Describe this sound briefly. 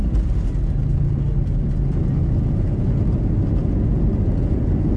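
Cabin noise of an Airbus A320-212 with CFM56 engines, heard from a window seat: a loud, steady low rumble of the engines and airframe.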